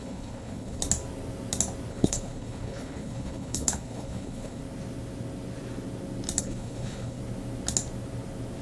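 Computer mouse clicking: about six short, sharp single clicks spaced unevenly, over a faint steady hum of room tone.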